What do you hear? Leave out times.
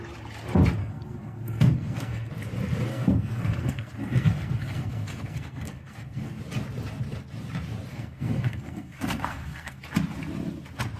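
A wet rag wiping and scrubbing rough wooden boards, with water splashing and dripping and irregular knocks.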